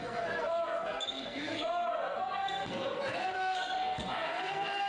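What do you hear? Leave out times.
Basketball bouncing on a hardwood gym floor during play, under steady calling and shouting from spectators and cheerleaders, echoing in the gym.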